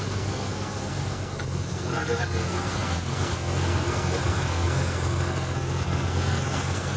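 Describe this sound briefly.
Truck engine running steadily, heard from inside the cab as a continuous low drone.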